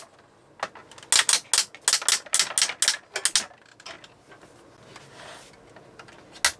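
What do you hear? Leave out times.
Plastic parts of a large Transformers Unicron toy figure clicking as they are moved: three bursts of rapid, sharp clicks, the last a run of about a dozen evenly spaced clicks.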